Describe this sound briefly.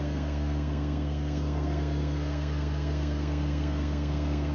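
Compact tractor engine running at a steady speed, a low even hum that does not change.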